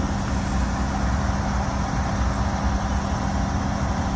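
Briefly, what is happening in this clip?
Steady low engine drone with a constant hum, from the large LNG carrier under way across the water.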